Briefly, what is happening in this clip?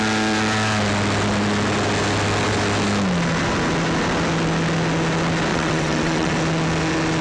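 Super Cub LP RC plane's electric motor and propeller, heard up close from a camera on the plane: a steady motor whine over loud wind and propeller rush.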